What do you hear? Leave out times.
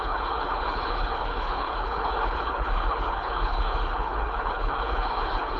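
Steady wind buffeting on the microphone of a moving vehicle, a deep rumble mixed with even road and tyre noise. There are no separate events.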